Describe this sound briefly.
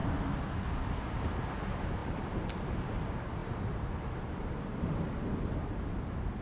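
Steady rushing noise of heavy rain and wind, with traffic running on wet roads and wind buffeting the microphone.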